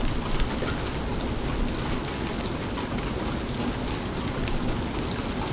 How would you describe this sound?
Created using a Rode NT1-A directed out of my window towards a small park in a city past midnight. Really quiet environment in general, but some cars were passing by eventually.
Rain, Ambient, Night, City